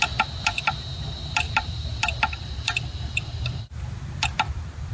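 Irregular light clicks from a SARK-100 SWR analyzer being handled and its push-buttons pressed to step the test frequency. Under them runs a low steady hum, with a faint high whine that stops about four seconds in.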